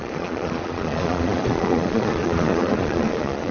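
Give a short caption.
Sea waves washing in.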